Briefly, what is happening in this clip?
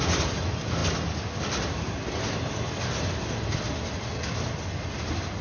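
Freight cars of a CSX manifest train rolling past close by.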